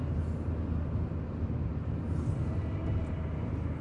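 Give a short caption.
Steady road and tyre noise with engine rumble inside a car's cabin at highway speed.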